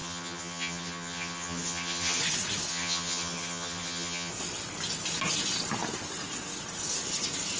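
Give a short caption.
Pot of tom kha soup simmering and stirred with a spoon: a steady bubbling hiss with irregular crackles, and a few sharp knocks of the spoon against the stainless steel pot.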